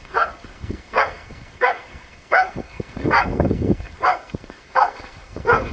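A dog giving short, high yelps that each drop in pitch, repeated steadily about every two-thirds of a second, around ten in a row.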